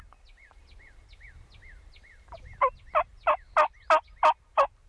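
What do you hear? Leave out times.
Wingbone turkey call yelping like a hen.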